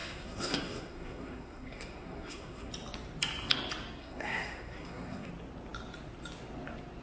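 Scattered small clicks, taps and rustles of food and tableware being handled during a meal, with two sharper clicks close together about three seconds in.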